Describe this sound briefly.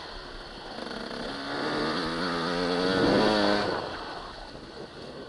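Dirt bike engine under the rider, revving up in about four rising surges and easing off between them as it is ridden along a trail.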